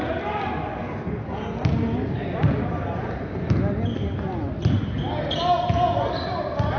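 A basketball being dribbled on a hardwood gym floor, with a few separate sharp bounces over a background of indistinct voices in the gym.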